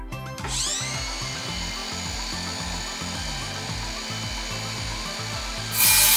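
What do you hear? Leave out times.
Ryobi 18V ONE+ cordless 190mm sliding mitre saw.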